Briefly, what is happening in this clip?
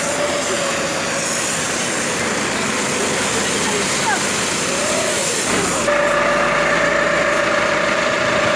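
A truck's engine running steadily with a steady whine over it, under people's voices and shouting.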